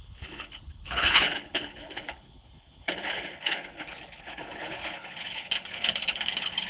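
Metal wheeled boarding steps clattering as they are grabbed and then rolled away over tarmac, a dense rattling of the frame and casters, loudest in a clatter about a second in.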